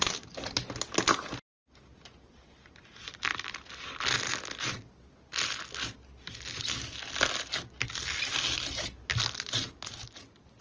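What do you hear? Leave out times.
Hands squishing, stretching and pressing slime, giving crackling, crinkling sounds in uneven bursts.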